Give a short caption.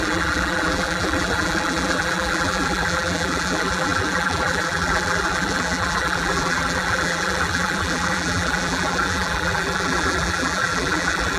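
Matrix DH45 shear pump running steadily, with a fixed machine whine, as it mixes ginger paste into water drawn from its stainless steel hopper.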